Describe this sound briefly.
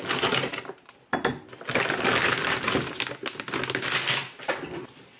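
Plastic shopping bags rustling and crinkling in irregular bursts as groceries are taken out and set down, ending with a thin plastic produce bag around a head of lettuce being handled.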